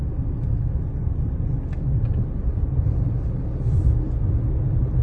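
Steady low rumble of a car driving, heard from inside the cabin, with a few faint clicks in the middle.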